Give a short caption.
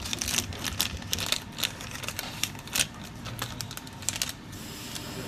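Small clear plastic parts bag crinkling and rustling in the hands, a run of quick irregular crackles.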